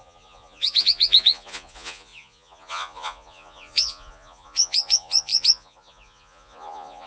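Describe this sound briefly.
Stripe-throated bulbul (cucak rawis) calling: short bursts of sharp, rapid high notes and a few quick falling chirps, spaced irregularly, with softer, lower chattering calls in between.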